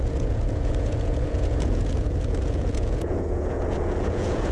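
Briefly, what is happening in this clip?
Motorcycle riding at highway speed: a steady engine note under constant wind rush on the onboard microphone.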